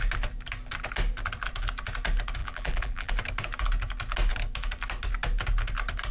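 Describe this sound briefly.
Continuous fast typing on the Apple IIc computer's built-in mechanical keyboard: a dense stream of key clicks and keycap clacks with only brief pauses.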